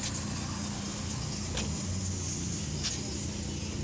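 Car engine running at idle nearby, a steady low drone.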